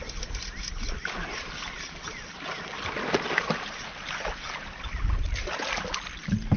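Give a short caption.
Water splashing and sloshing around a kayak as a hooked fish is fought and netted beside it, with knocks against the hull.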